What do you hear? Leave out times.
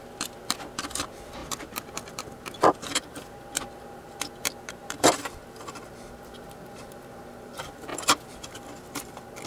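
Irregular metallic clicks and clinks as a stack of rotary wafer switches, strung with resistors, is handled and taken apart with pliers. A faint steady hum lies underneath.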